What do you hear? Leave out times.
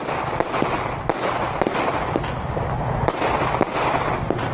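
WECO Final Showdown compound firework battery, with calibres up to 13 mm, firing shot after shot.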